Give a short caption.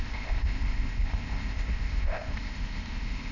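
Adventure motorcycle ridden slowly over a rough dirt trail.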